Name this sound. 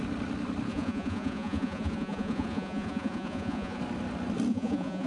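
engine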